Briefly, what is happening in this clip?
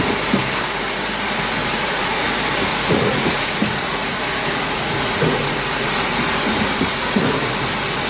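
Ear lug automatic feeding spot welding machine running.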